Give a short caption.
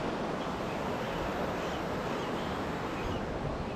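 Mountain river rushing.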